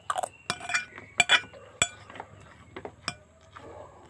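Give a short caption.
Eating sounds: scattered sharp clinks against a ceramic plate and mug.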